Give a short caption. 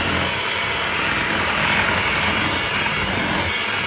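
Electric hand mixer running steadily, its beaters whipping a thin liquid batter of eggs, oil and buttermilk in a bowl.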